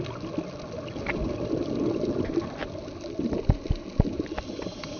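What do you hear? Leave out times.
A scuba diver breathing through a regulator underwater.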